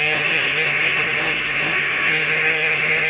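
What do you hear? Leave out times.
Small 26 cc two-stroke engine of a Ryobi brush cutter running. It is throttled up to high revs and held there, drops briefly and revs up again.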